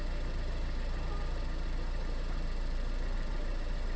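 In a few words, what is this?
drone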